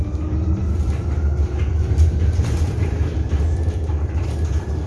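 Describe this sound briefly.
Electric city bus's traction motor whining from inside the cabin.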